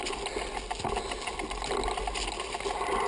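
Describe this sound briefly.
Mountain bike riding over a rough, rocky forest singletrack: scattered knocks and rattles from the bike over the bumps.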